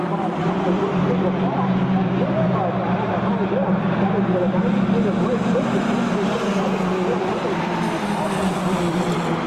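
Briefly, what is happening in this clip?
A pack of mini stock race cars running together around a short oval, their engines rising and falling in pitch again and again as they accelerate down the straights and lift for the turns.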